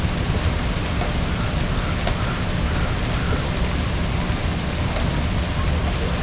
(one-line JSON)
{"title": "West Point Grey Academy, Vancouver, BC, Canada - Rivière atmosphérique", "date": "2022-01-12 11:58:00", "description": "Une pluie constante consume les dernières traces de glace, résidu d'un Noël anormalement blanc.", "latitude": "49.27", "longitude": "-123.20", "altitude": "59", "timezone": "America/Vancouver"}